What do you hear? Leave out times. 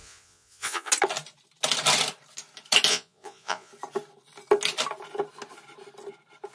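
Grey plastic drain pipe fittings being handled and pushed together, making plastic scrapes, rubbing and knocks.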